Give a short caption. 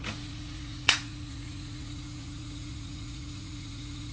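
Shimano Citica 200G6 baitcasting reel: two sharp clicks.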